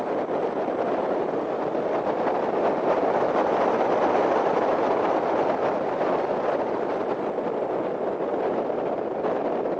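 Hyundai Genesis Coupe on the move: a steady rush of road and wind noise, with no engine note standing out.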